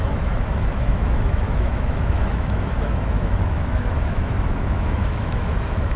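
Steady outdoor background noise: a low rumble with an even hiss over it, with no single clear event.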